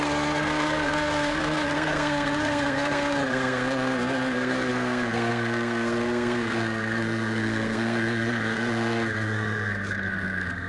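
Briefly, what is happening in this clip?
Pit bike's single-cylinder engine at high revs, heard from on the bike. Its pitch sinks as it slows for corners and climbs again under throttle.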